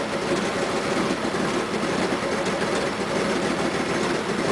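Mitsubishi Lancer Evolution IV rally car's engine running steadily with the car standing still, heard from inside the cabin.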